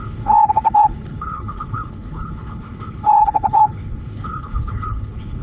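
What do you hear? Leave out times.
Zebra dove (perkutut) cooing.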